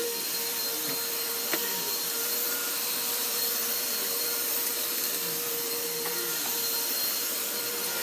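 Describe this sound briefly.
Upright vacuum cleaner running steadily, an even motor whine over the rush of suction.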